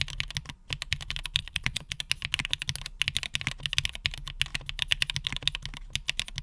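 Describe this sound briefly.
Typing on a TGR x Monokei Tomo custom mechanical keyboard: top-mount aluminium plate, lubed linear frankenswitches (NK Cream stems, Cherry housing tops, Gateron Oil King bottom housings) and a vintage Cherry MX Black on the spacebar.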